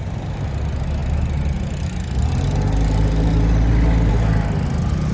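A motor vehicle's engine running close by, a low steady hum that grows louder about halfway through.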